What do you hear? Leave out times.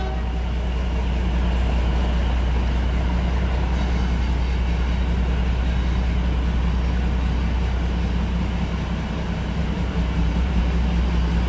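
Class 42 Warship diesel-hydraulic locomotive passing close under power.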